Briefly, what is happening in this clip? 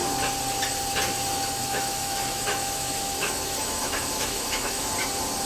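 Steady machine hum with a thin whine inside a tower crane cab as the crane slews.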